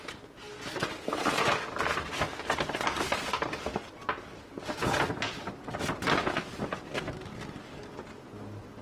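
A large paper information sheet rustling and crinkling as it is handled and turned over, in irregular bursts for most of the time, quieter near the end.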